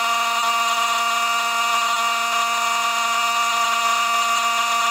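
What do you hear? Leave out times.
SIEG SX2P mini mill's end mill cutting an aluminium block.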